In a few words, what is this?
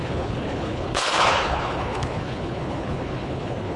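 revolver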